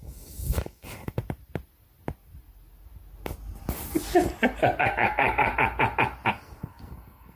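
A man laughing: after a few soft clicks and a sharp breath in, a run of quick 'ha-ha' pulses, about five a second for some two seconds, starting about four and a half seconds in.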